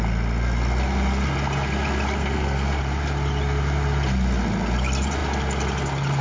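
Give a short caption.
Heavy diesel engine of earthmoving machinery running steadily.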